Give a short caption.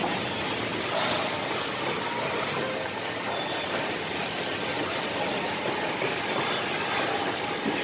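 Wood drilling machine running steadily, its bit boring holes in small wooden pieces, with a few sharp knocks along the way.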